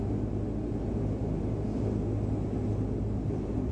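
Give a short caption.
Cabin sound of a De Havilland Dash 8-300's Pratt & Whitney PW123 turboprops at low power during taxi: a steady propeller drone with a deep hum and rumble.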